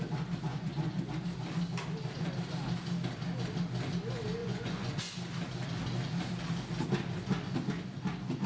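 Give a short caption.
Large stationary diesel engine running steadily, a fast even firing beat.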